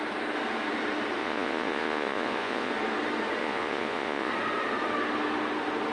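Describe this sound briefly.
Steady rushing background noise, even in level, with faint steady tones that come and go.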